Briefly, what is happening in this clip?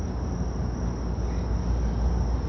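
Crickets trilling in a steady, unbroken chorus, over a low rumbling noise.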